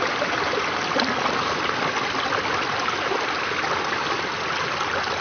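Pond water sloshing and trickling steadily around arms and waders as gloved hands work a submerged beaver trap and its cable, with a few small splashes.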